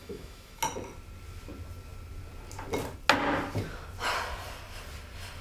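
A light clink of tableware about half a second in, then a man's sneeze about three seconds in, sharp and loud, followed by a breathy sniff or exhale.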